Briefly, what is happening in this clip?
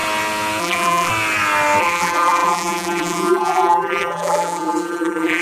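Ridgid benchtop thickness planer running while planing old weathered lumber. It is a steady motor whine whose pitch sags and recovers several times as the cut loads and unloads it.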